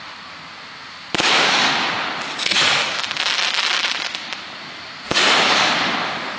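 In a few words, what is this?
fireworks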